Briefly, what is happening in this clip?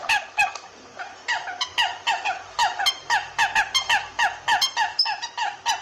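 American coots calling.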